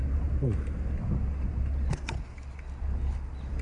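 Steady low rumble of wind and road noise on the microphone while riding a bicycle, with a couple of sharp clicks or cracks a little after two seconds in.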